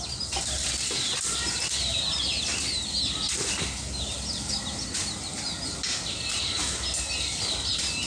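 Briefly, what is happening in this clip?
Outdoor rural ambience: small birds chirping and twittering throughout.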